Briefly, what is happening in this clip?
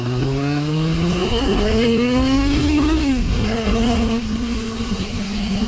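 1997 Yamaha YZF600R's inline-four engine pulling away from a stop.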